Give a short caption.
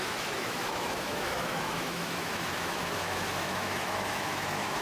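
Steady rushing background noise of an open-air walkway by a parking lot.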